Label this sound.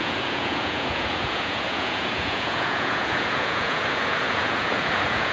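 stream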